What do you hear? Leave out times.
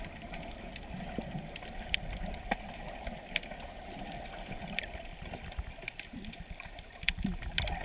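Underwater sound picked up by a submerged camera: a dull, steady water wash scattered with frequent short clicks and crackles.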